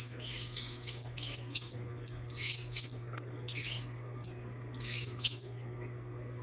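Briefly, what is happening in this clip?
Pet parrot screaming.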